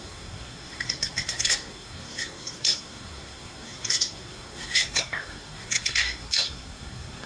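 Kitchen knife slicing through a firm papaya: an irregular series of short, crisp clicks and crunches as the blade cuts the flesh.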